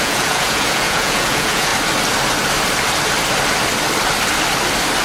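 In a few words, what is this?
rain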